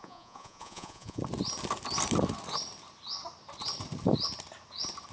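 Long-tailed shrike fluttering its wings and moving about inside its cage, with rustling wingbeats and light knocks, loudest about one and a half to two and a half seconds in.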